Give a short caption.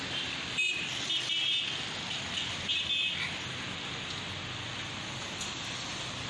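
Busy road traffic noise.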